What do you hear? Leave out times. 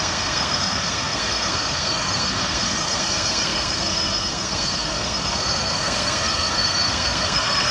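Boeing 757's twin turbofan engines at taxi power.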